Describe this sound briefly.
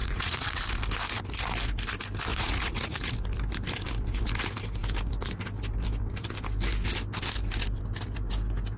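Paper and a clear plastic sleeve being handled at a desk: crinkling, rustling and tearing in irregular bursts. A steady low hum runs underneath.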